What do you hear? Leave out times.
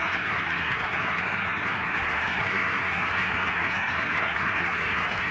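Studio audience applauding steadily, heard on an old 1951 radio broadcast recording.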